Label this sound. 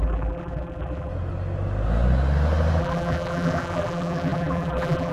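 wheel loader engine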